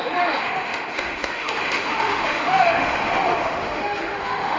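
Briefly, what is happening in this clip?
Basketball game in an echoing gymnasium.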